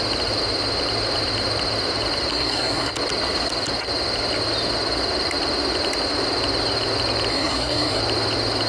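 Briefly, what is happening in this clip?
Steady high-pitched insect chorus holding one pitch.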